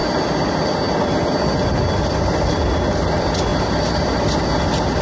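Footsteps crunching on icy, snow-crusted pavement, coming closer and getting louder from about three seconds in, over a steady low rumble.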